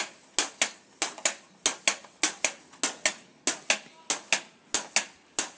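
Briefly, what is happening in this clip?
Pogo stick bouncing steadily on brick paving.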